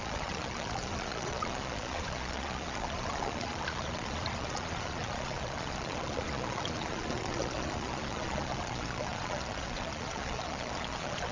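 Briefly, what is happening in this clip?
Steady rush of running water, a stream flowing over rocks, with a few faint ticks.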